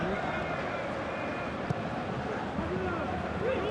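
Live pitch-side sound from a football match in an empty stadium: a steady low background with faint, distant shouts from players on the pitch.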